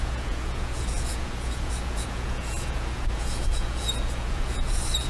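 Dry-erase marker writing on a whiteboard: a run of short scratchy strokes, a few with a faint high squeak. There is a low bump a little past two and a half seconds in, over a steady low hum.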